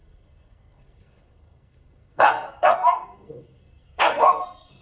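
Shih Tzu puppy barking: about five short, sharp barks, some in quick pairs, starting about two seconds in. Play-soliciting barks, the puppy wanting someone to play with it.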